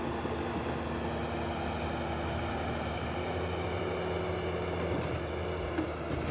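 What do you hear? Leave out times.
Electric motors and gearing of a Huina remote-control toy excavator whining steadily as its boom, arm and cab move, the whine slowly rising and falling in pitch over a low hum.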